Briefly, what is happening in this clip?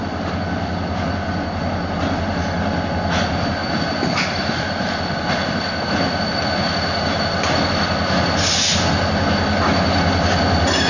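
A diesel freight train led by Vermont Railway GP40-2 locomotive 308 approaches and passes, its engine drone growing steadily louder.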